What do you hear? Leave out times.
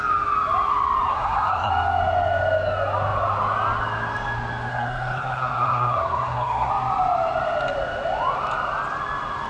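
Fire apparatus sirens wailing as a fire engine and a battalion chief's SUV respond.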